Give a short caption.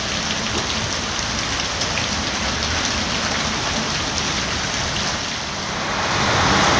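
Heavy rain falling steadily on wet paving and puddles, a dense hiss with faint drop ticks.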